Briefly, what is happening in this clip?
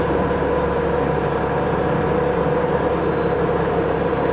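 A 1997 Neoplan AN440 transit bus's CNG engine and drivetrain running as the bus drives, heard from inside the passenger cabin.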